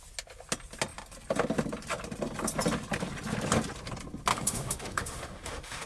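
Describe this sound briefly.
Vegetable florets handled with light knocks and clatter.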